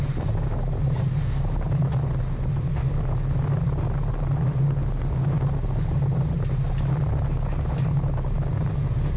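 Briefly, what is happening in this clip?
Fishing boat's engine running steadily with a constant low drone, with wind buffeting the microphone.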